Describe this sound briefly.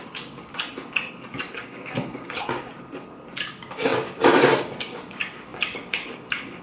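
Eating a bowl of pho: wooden chopsticks and a metal spoon clicking and scraping against a ceramic bowl.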